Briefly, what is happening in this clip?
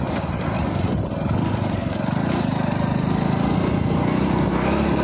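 Hero Splendor motorcycle's small single-cylinder four-stroke engine running steadily while the bike rides along a dirt track, mixed with a constant rush of wind and tyre noise.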